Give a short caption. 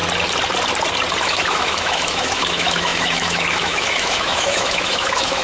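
Water trickling steadily, with many tiny splashing ticks and a faint low hum that comes and goes.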